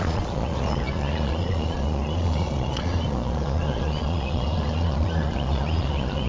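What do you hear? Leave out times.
Birds calling outdoors: many short chirps and calls, scattered and overlapping, over a steady low rumble.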